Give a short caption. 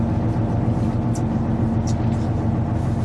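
Steady low hum of a fishing boat's engine running.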